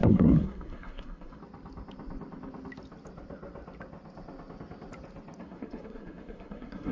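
A quick cluster of knocks and thumps against a small outrigger boat's hull, lasting about a second, then only faint background noise.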